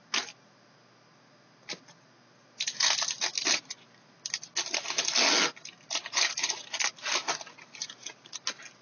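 Hockey card packs handled: the wrappers crinkle and crackle in bursts, the longest a little past halfway, with scattered sharp clicks of packs and cards knocking together.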